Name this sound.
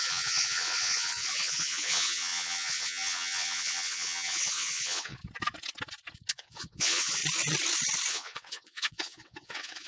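angle grinder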